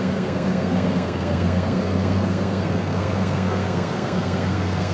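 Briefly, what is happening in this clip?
Dipper dredge's machinery running with a steady, deep mechanical hum while it works its bucket.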